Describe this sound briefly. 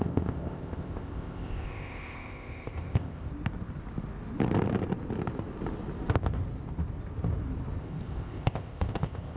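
Aerial fireworks shells bursting: many sharp bangs and deeper booms over a constant low rumble.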